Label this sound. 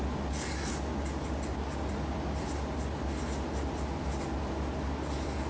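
scratching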